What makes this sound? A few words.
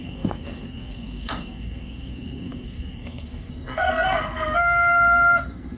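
rooster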